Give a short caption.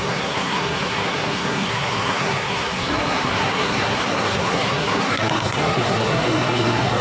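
Steady outdoor rushing noise at the water's side, even and unbroken.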